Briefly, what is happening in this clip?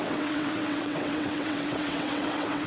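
Tow boat's engine running at high revs.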